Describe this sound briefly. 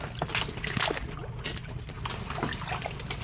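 Footsteps wading through shallow swamp water.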